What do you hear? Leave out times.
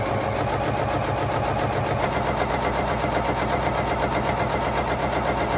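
Computerized sewing machine with a walking foot fitted, stitching a seam: a couple of clicks.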